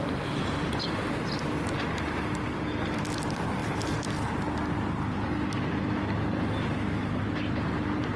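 Steady outdoor rumble of road traffic with a faint low hum, cutting off suddenly near the end.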